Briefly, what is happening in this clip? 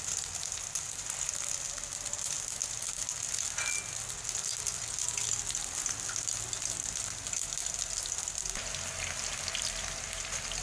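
Water running into a plastic colander at a sink in two bursts, the first short and loudest.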